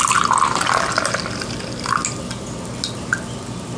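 Brewed tea poured from a plunger tea press into a glass cup: a steady pour for the first second or so that thins out into scattered drips as the last of the tea drains from the press.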